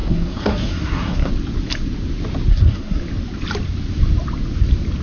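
Low, fluctuating rumble of wind on the microphone and water around a fishing kayak, with a few scattered light ticks.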